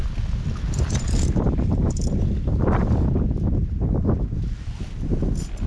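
Wind buffeting the microphone: a steady low rumble, with a few brief clicks from handling in the first half.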